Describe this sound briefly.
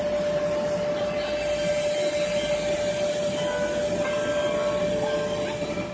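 Electric blower of an inflatable bounce house running, a steady rush of air with one constant mid-pitched whine.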